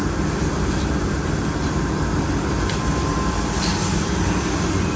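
Steady low hum and rumble of a laser welder's water chiller running, its cooling fan turning.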